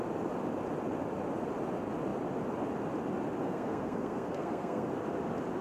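Steady rush of a fast, high-water river current churning into whitewater.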